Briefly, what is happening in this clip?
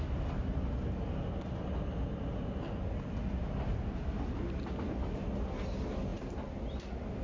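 Steady rumble of footsteps and roller-bag wheels on a jet bridge's floor, with scattered clicks and knocks.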